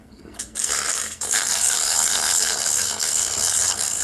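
Plastic reel of a toy fishing rod being wound, a steady high whir that starts about half a second in, with a short break about one and a half seconds in.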